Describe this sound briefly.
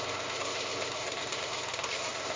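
Film projector running steadily: a constant motor whir with the fast, even clatter of the film transport.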